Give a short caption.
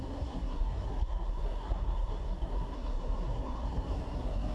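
Car engine with road and wind noise heard from inside the cabin at track speed. The engine note climbs in pitch several times in the first stretch.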